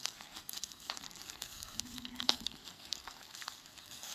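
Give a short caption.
Dry leaves crackling and rustling under hands rummaging through leaf litter on stony ground, with scattered sharp clicks.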